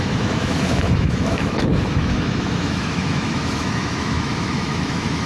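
One solid thump about one and a half seconds in: the Toyota 4Runner's rear liftgate being shut. A steady low rumble runs underneath.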